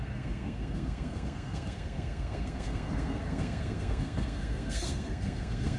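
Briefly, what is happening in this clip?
Freight cars of a Union Pacific freight train rolling through a grade crossing with a steady low rumble, while the crossing's warning bell rings throughout.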